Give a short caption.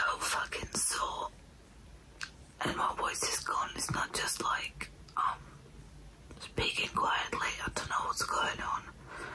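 A woman whispering close to the microphone, in three stretches with short pauses between.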